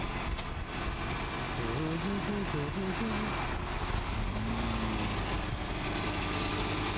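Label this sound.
truck engine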